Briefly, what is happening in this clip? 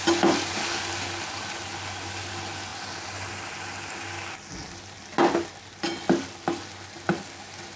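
Diced potato, onion and green chillies frying in oil in a metal kadhai.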